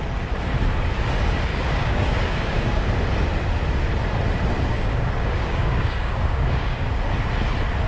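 Steady rush of wind buffeting the microphone, with the road and engine noise of a moving vehicle underneath.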